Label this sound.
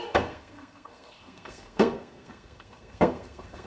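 thuds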